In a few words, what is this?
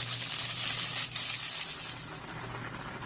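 boiling pot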